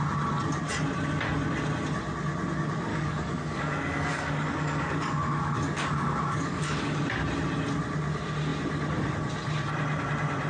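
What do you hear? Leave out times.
Hydraulic press pushing a truck chassis rail straight: its power unit runs with a steady drone.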